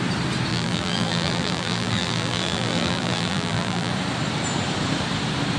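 Steady outdoor background rumble with faint, high bird chirps between about a half and three seconds in.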